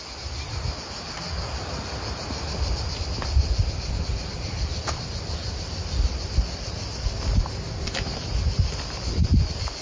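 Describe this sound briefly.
Insects chirping steadily in an even, high-pitched chorus, with irregular low thumps and bumps underneath.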